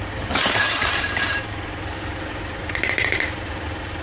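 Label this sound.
plastic toys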